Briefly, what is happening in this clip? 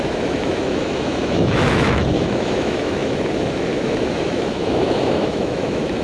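Steady wind rushing over a helmet camera's microphone while descending under an open parachute canopy.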